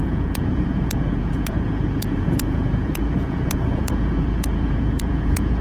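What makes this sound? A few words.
car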